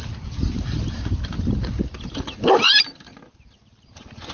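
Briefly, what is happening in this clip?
A crowd of dogs and puppies feeding at a shared bowl, with steady low scuffling and eating noise. Dogs growl and yelp as they jostle for the food.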